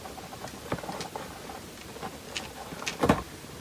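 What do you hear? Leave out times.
Cardboard window box being handled and its flaps worked open: faint, scattered taps, clicks and rustles of the packaging, about a dozen in all, at an irregular pace.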